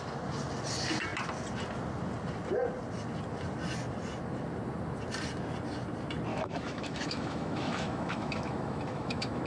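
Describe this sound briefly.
Scattered clicks, taps and scrapes of hands and metal and plastic parts being worked at a Jeep Wrangler JK's rear wheel speed sensor and its wiring connector, over steady background noise.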